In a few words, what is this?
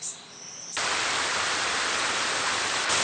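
waterfall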